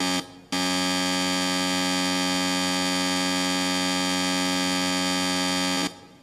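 Electric stage buzzer: one short buzz, then a long steady buzz of about five seconds that cuts off abruptly. It is the signal that the performance is about to begin, sounding over the closed curtain.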